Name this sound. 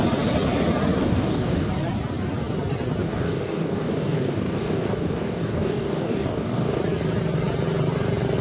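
vehicle engine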